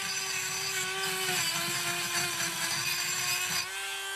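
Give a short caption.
Dremel rotary tool running at high speed against a rusty steel brake caliper bracket, with a steady high whine over a gritty scraping as the rust buildup is ground off. The whine sags in pitch when the tool is pressed into the metal and recovers when it is eased off, and the scraping stops for short moments as the tool lifts away.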